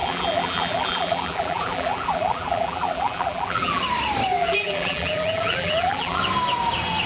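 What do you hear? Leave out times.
Emergency vehicle siren.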